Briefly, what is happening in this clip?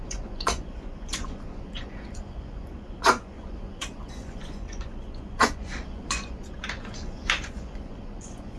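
Close-up eating sounds: short wet mouth smacks and clicks while chewing handfuls of rice and snail curry eaten by hand.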